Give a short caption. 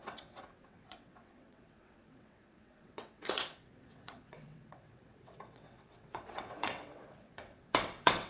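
Rusty steel pistol parts clinking against a small steel bench anvil as they are handled, a few separate clinks.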